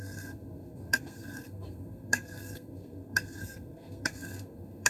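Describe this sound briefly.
Small kitchen knife cutting through set gulaman jelly and tapping down on the cutting board.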